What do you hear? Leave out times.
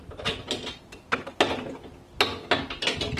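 Irregular clatter of welding gear being handled and set down on a wooden table.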